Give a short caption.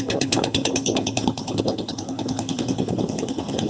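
A small engine running steadily, with a fast even ticking and a low hum.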